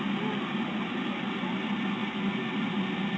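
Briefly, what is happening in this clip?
BR Standard Class 4MT 2-6-4 tank steam locomotive standing in steam, a steady hiss of steam escaping around its cylinders and front wheels.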